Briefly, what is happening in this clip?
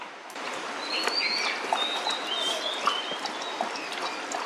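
A dog lapping and slurping coconut water from a plastic bowl as it is poured in from a king coconut: wet, crackly splashing full of quick small clicks.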